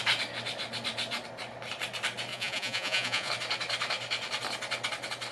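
A hand tool, most likely a file, scraping in quick, even back-and-forth strokes across the flat, shiny base of a GoPro mount. The surface is being roughened to give JB Weld epoxy something to grip.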